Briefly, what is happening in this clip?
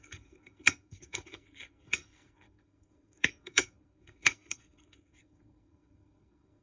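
Small metal parts clicking and clinking as barrel rollers are fitted into the safety clutch of a Makita DHR242 rotary hammer. Scattered single clicks.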